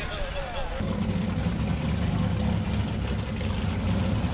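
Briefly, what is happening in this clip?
Off-road race prerunner truck's stock 4.0-litre engine running at a low, steady idle.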